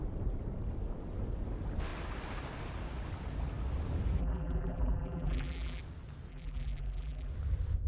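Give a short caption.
Heavy rain with thunder, over a deep rumble.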